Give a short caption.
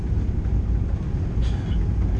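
Inside an airliner cabin at takeoff.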